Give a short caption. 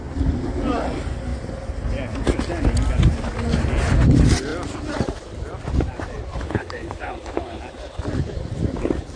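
Voices of several people talking and calling out at a distance across the open air.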